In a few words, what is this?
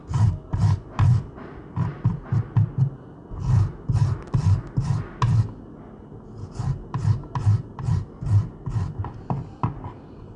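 grater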